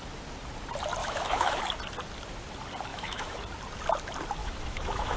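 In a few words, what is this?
waves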